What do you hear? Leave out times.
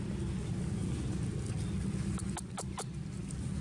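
A steady low rumble like a distant motor vehicle running.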